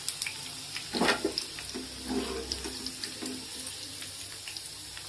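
Batter-coated paneer pieces frying in hot oil: a steady sizzle with small crackles. There are a few knocks of a steel slotted spoon lifting pieces out of the pan, the clearest about half a second in.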